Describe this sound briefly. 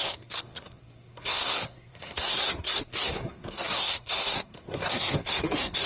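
Carriage of a standard-gauge Brother punch-card knitting machine pushed back and forth across the needle bed, knitting two-colour fair isle: a rapid metallic clatter of needles and cams on each pass. The clatter comes in repeated bursts with short pauses between them.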